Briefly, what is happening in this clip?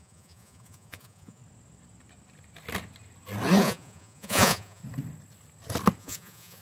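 Cardboard shipping box being opened by hand.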